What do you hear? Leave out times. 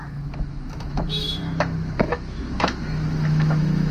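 Clicks and taps of a motorcycle clutch cable and its metal end being handled and threaded at the handlebar lever.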